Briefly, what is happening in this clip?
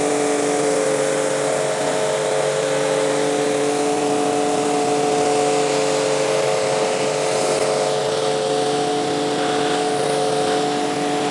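A power tool's electric motor running steadily with a hiss.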